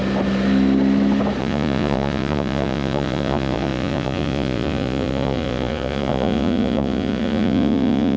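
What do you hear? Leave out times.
Motorcycle engine under way.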